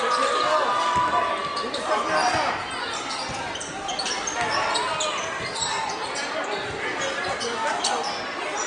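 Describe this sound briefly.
A basketball being dribbled on a hardwood gym floor, repeated bounces over the chatter of a crowd echoing in a large gym.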